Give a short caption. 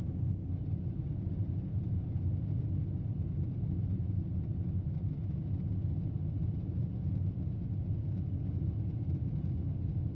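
Steady low rumble inside the cabin of a Boeing 747-8 airliner descending on approach: engine and airflow noise heard from a window seat.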